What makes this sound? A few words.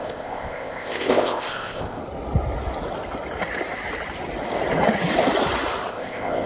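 waves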